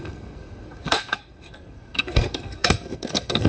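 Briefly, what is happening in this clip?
A steel clamshell post-hole digger being driven into earth again and again, its blades crunching and scraping into soil, with sharp metallic clinks and knocks scattered through.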